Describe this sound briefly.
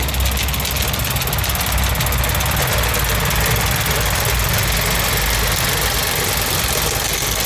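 Garden-scale model train running on outdoor track, its wheels and gearing making a fine, rapid mechanical clatter over a low hum.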